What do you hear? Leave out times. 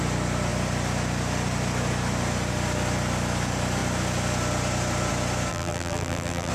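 Backup generator's engine running steadily at a constant speed.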